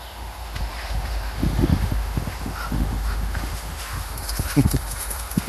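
A springer spaniel coming back with its ball makes a quick, irregular run of soft rhythmic sounds from about one and a half seconds in until near the end, over a low wind rumble on the microphone.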